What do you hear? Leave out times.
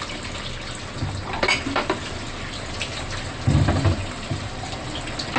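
Cooking sounds from a pan of vegetable stew simmering in a nonstick pan.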